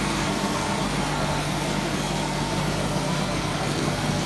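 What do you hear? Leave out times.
Circuit-board crushing and separation line running: continuous loud machine noise from the crusher, vibrating sieve and electric motors, with a steady low hum beneath it.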